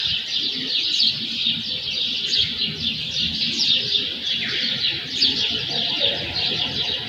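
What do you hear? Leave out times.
Dawn chorus of many small songbirds chirping at once: a dense, unbroken chatter of short high chirps over faint low background noise.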